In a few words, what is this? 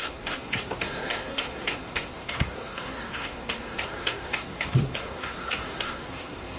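pastel scraping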